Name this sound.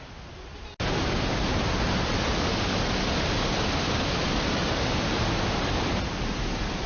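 rushing water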